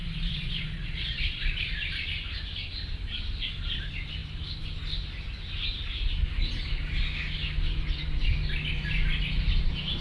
Sec., Shanxi Rd., Taitung City - Birdsong
Birdsong, Traffic Sound, In the bridge below
9 September, ~10:00